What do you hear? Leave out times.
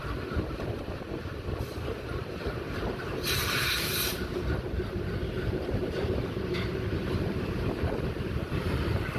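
A WDG3A diesel locomotive's 16-cylinder ALCO engine running with a steady low throb while it hauls a passenger train slowly over a steel rail bridge, with a few sharp clanks a little past the two-thirds mark.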